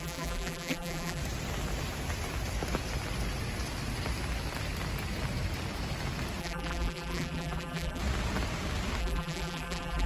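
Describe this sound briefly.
Steady rain falling on wet pavement and street, an even hiss that holds throughout, with a low rumble underneath.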